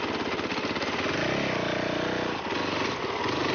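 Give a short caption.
Honda CRF450L's single-cylinder four-stroke engine running under way on a dirt trail, its note rising and falling with the throttle.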